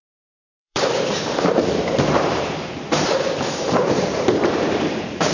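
Dead silence, then from about a second in loud, crackly noise full of thuds and knocks, breaking off and restarting abruptly twice. The thuds are a person's hands and feet landing on padded gym mats during tumbling moves.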